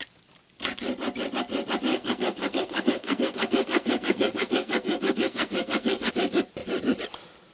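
Hand saw cutting through a wooden board in quick, even back-and-forth strokes, about four or five a second. A short pause just after the start, then steady sawing until it stops shortly before the end.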